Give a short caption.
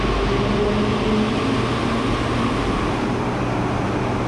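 Santiago Metro Line 1 rubber-tyred train running: a steady rush of noise over a low hum.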